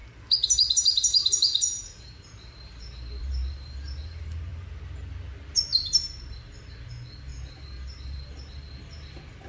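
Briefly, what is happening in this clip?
European goldfinch singing: four bursts of rapid, high twittering trills.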